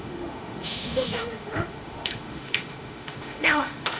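Carbonation gas hissing out of a plastic Coca-Cola bottle as its cap is unscrewed: one short hiss, about half a second long, about a second in.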